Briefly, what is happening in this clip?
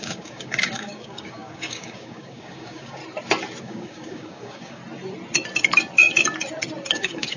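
A fork beating a raw egg in a bowl, its tines clinking rapidly against the bowl's side. A few scattered clicks come first.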